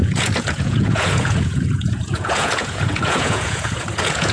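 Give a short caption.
Wind rushing over the microphone and sea water washing against a small outrigger boat, with no engine running.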